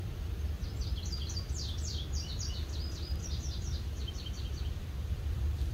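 A small songbird sings a high, rapid series of short falling notes for about four seconds, starting about half a second in, over a steady low rumble.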